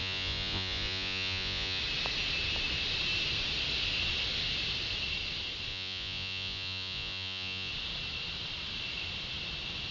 Tambon Pa Pae, Amphoe Mae Taeng, Chang Wat Chiang Mai, Thailand - Mörderzikaden Trekking mit Ben
Killer cicadas, immensely shrieking, while trecking in the woods around Pa Pae near the Myanmar border close to Mae Hong Son, Thailand. Ben is running an amazing refugees children school there, and does informative and relaxing trecking tours.
25 August